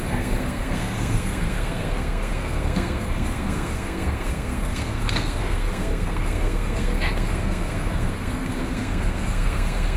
Taoyuan Station - Underpass
walking in the Underpass, Zoom H4n + Soundman OKM II